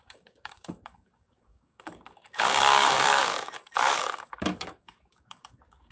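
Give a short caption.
Cordless electric ratchet backing out a bolt.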